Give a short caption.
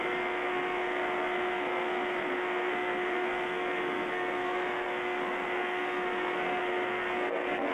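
Steady hiss with a constant electrical hum from a nest webcam's audio feed, unchanging throughout.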